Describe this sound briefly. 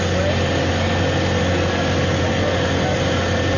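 Crane machinery working a loaded scrap grapple, running with a steady mechanical drone and a constant low hum.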